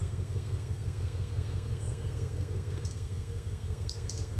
Sveio, Norwegen - Norway, Valevag, sheep meadow
Walking to direction Valevag. Standing near to a sheep meadow at a farm house, listening to a motor ship passing by on the Bomlafyord. Birds chirping in the bushes nearby.
international sound scapes - topographic field recordings and social ambiences